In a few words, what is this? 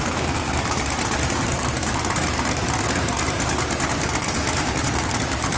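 car engine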